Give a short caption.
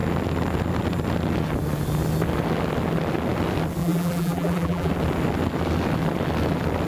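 Hexacopter's six motors and propellers running with a steady hum, recorded from the aircraft itself, with wind buffeting the microphone.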